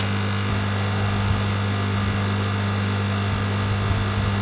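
Hot air rework gun blowing on a motherboard chip to reflow its solder: a steady hiss of air with a low hum, and a few faint ticks.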